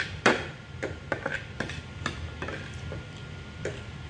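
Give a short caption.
Metal spoon and fork clinking and scraping against a plate while eating.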